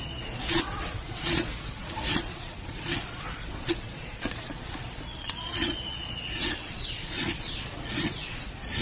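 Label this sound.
knife cutting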